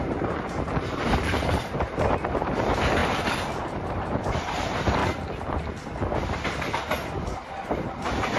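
Vintage streetcar rolling along its track, heard from inside the car: a steady rumble of steel wheels on rail with irregular clattering knocks.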